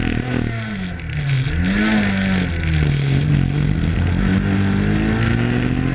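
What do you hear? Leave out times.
Rally car engine heard from inside the cockpit, revving hard through the gears.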